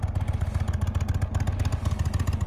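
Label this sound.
motorcycle engine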